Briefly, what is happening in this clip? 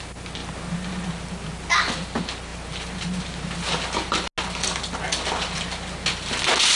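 Gift wrapping paper rustling and tearing as a present is unwrapped.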